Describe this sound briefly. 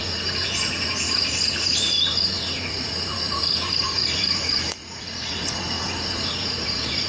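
Crickets chirping in short, even trills with bird calls over them, a steady outdoor chorus.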